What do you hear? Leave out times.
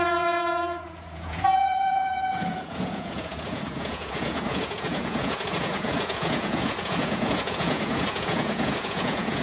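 Garib Rath express train hauled by an electric locomotive passing at speed.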